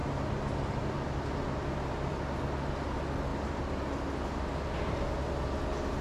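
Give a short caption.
Steady low machine hum with several held tones over an even hiss, unchanging throughout.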